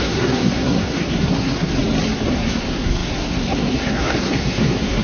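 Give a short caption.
Steady monsoon downpour falling on a yard, its plants, pots and cinder blocks, with a low rumble beneath it throughout.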